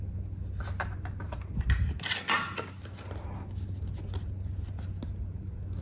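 Hands handling a plastic cassette tape: a few knocks and one sharp plastic click about two seconds in, then light rustling of the folded paper J-card insert being opened out.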